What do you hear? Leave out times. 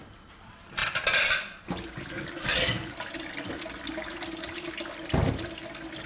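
Kitchen tap running into a stainless-steel sink while a plate is washed with a sponge, with splashes and clinks of dishes.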